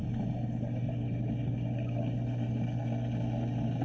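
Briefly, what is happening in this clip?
Underwater wet stick welding.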